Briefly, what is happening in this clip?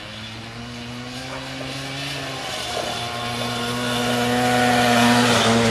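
Motor of a greyhound track's mechanical lure running as it pulls the lure round the rail.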